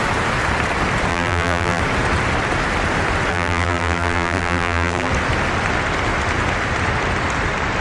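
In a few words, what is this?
applause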